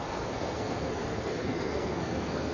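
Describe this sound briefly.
Miniature railway class 31 locomotive running along the track, heard from the cab as a steady rumble.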